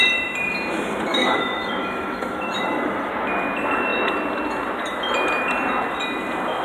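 Wind chimes ringing in the breeze: clear tones at several pitches struck at scattered moments and left to ring and overlap, over a steady rushing hiss.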